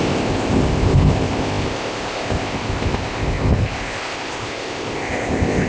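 Atlantic Ocean surf washing on the beach, with gusts of wind buffeting the microphone in low rumbles, one sharp buffet about a second in.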